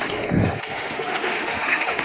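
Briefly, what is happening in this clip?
Domestic pigeons cooing steadily.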